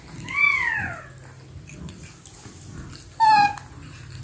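Baby macaque giving two clear, high calls. The first, about half a second in, rises briefly and then slides down in pitch. The second is shorter and louder, about three and a half seconds in.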